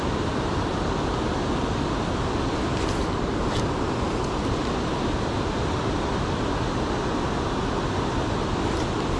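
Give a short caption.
Steady low outdoor rumble with a few scattered faint clicks from the spinning reel and rod being worked.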